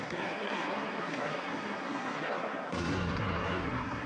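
Steady ice-rink noise, then two heavy thuds close by at the players' bench, the first about three seconds in and the second near the end.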